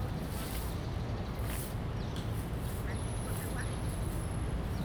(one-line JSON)
{"title": "大安公園, Taipei City - In the park", "date": "2015-06-18 17:18:00", "description": "In the park, Old people, Sweep the floor\nZoom H2n MS+XY", "latitude": "25.04", "longitude": "121.54", "altitude": "15", "timezone": "Asia/Taipei"}